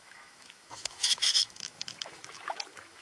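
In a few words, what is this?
canoe paddle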